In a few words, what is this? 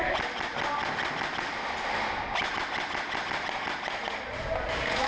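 airsoft gun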